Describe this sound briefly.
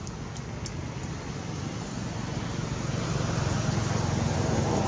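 A motor vehicle approaching.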